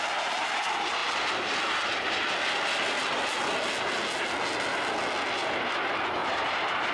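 Military jet aircraft flying, its engine noise a loud, steady rush.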